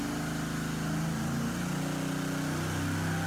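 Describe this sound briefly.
GM LS V8 on an engine dyno, running through long-tube headers at a steady, fairly low speed, its pitch wavering slightly up and down.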